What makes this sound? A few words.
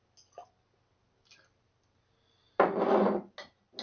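glass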